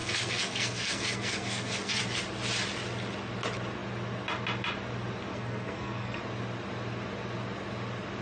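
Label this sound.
sprinkle shaker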